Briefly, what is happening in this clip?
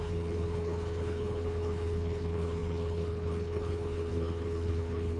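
Cessna 172S's four-cylinder Lycoming engine and propeller droning steadily at constant power, heard from inside the cabin. The pitch holds level throughout, with no revving up or down.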